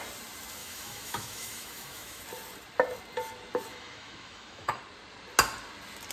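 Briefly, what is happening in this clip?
Julienned carrots sizzling in a frying pan while a wooden spatula stirs and knocks against the pan.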